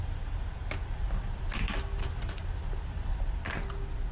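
Scattered computer keyboard keystrokes: a handful of separate key presses, with two louder strikes, one near the middle and one near the end.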